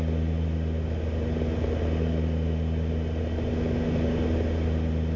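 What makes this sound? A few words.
turboprop engine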